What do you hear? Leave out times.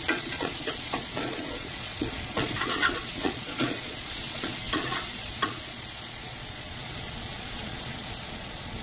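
A spatula stirring and scraping diced potato, onion and green chilli frying in oil in a stainless steel pan, over a steady sizzle.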